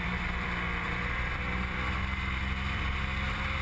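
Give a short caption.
Motorcycle engine running hard on a track lap, its pitch rising and falling with the throttle, under loud wind rush on the camera.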